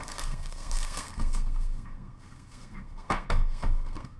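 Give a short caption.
Hockey card pack wrappers being torn open and crinkled by hand, in irregular bursts of tearing and rustling.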